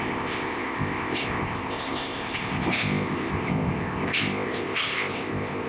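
Hyundai crawler excavator's diesel engine running under load while its steel tracks clank and grind as it crawls down off a flatbed trailer, with a few sharp squeaks and clanks from the tracks and trailer deck.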